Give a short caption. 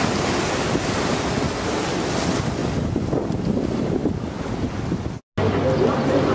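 Wind buffeting the microphone and water rushing past a moving river boat, with the boat's engine running low underneath.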